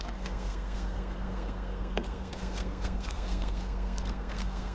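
Scattered clicks and crackles of a plastic tub of shaved ice being handled, then a metal spoon scraping into the shaved ice, over a steady low hum.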